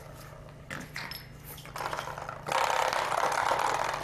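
Coiled-spring door stop twanging and rattling as a puppy bats and pulls at it: several short twangs in the first two seconds, then a louder, longer rattling twang.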